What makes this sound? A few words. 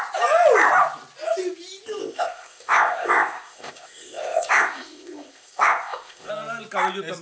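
human scream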